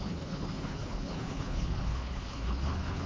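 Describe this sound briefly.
A car driving, heard through a microphone mounted on its outside: a steady rumble of tyre and road noise with wind buffeting the microphone.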